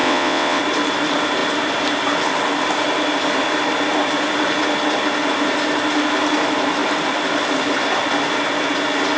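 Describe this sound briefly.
Steady hum of machinery in a curry roux factory, with a sound of moving liquid.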